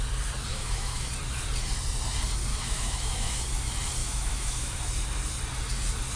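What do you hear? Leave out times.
Pressure washer spraying a rug: a steady hiss of the water jet on the pile over the constant low hum of the washer's motor.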